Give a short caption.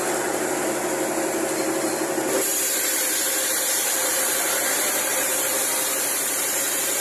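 Vertical band sawmill driven by a Fuso truck engine, running steadily while teak offcuts are fed through the blade.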